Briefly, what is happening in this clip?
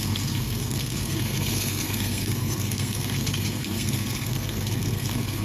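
Floured chicken drumsticks (karaage) shallow-frying in oil in a frying pan, a steady sizzle.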